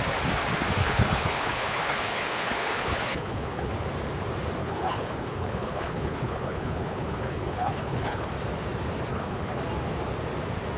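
Shallow river water rushing and splashing over icy rocks, cutting about two and a half seconds in to the softer, steady rush of a river cascade, with a few faint honking calls from swans.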